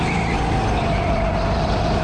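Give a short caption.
Go-kart heard onboard at racing speed: a steady low rumble under a whine that climbs as it accelerates and drops sharply as it slows for corners, again and again through the lap.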